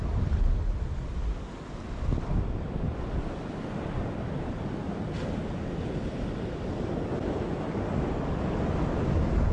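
Ocean surf surging and washing through a rocky channel, with wind buffeting the microphone in uneven gusts.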